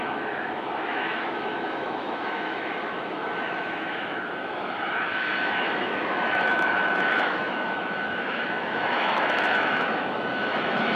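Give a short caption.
F-35B Lightning II's Pratt & Whitney F135 jet engine running as the jet rolls along the runway: a steady high whine over a broad rush of noise.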